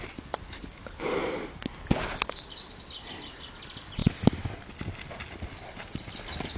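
Horses moving about close by on grass: scattered knocks and thuds, with a short rushing burst about one and a half seconds in and the loudest knocks a little after the middle.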